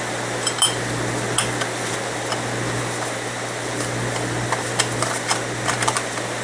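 Light metal clicks and scrapes of a gold-filled pocket watch's screw-on back cover being turned onto the case by gloved fingers. There is one sharp click about a second in and a cluster of faint irregular clicks near the end, over near silence.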